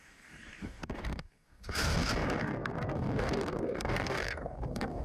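Action camera plunging into river water about two seconds in: a sudden loud splash, then a dense rushing, bubbling churn of water over the submerged camera.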